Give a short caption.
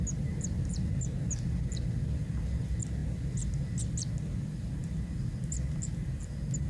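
Kingfisher nestlings begging for food.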